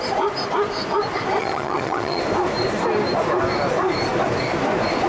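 A herd of plains zebras calling: many short, overlapping barking yips, several a second.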